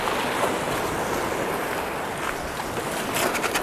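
Sea swell washing and breaking against shore rocks: a steady rushing surf.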